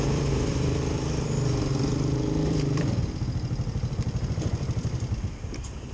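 Petrol pump running as fuel is pumped through the nozzle into a plastic bottle: a steady hum that stops about three seconds in, followed by a quieter pulsing hum that fades out.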